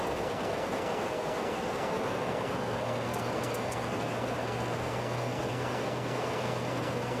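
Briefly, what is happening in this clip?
Steady cockpit noise of an airliner in descent: an even, loud rush of airflow and engine noise.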